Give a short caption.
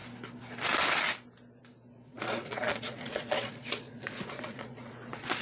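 Plastic bubble wrap rustling and crinkling as hands turn and unwrap a wrapped item.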